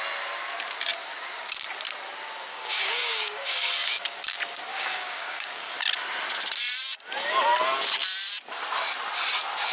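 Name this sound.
cordless drill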